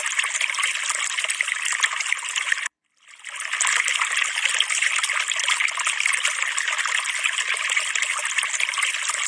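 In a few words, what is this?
water sound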